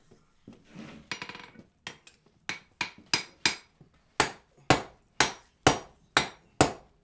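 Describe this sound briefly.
Sledgehammer blows on hot iron on an anvil, forging a blacksmith's holdfast.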